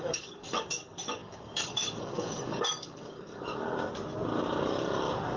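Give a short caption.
Butcher's cleaver chopping meat on a wooden stump block: a quick run of sharp knocks.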